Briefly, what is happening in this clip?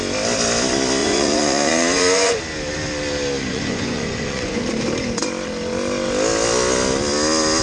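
1980 Yamaha YZ465G's two-stroke single-cylinder engine revving under race throttle.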